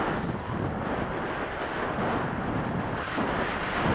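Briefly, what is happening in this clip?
Wind rushing over the microphone of an onboard camera on a radio-controlled model airplane in flight.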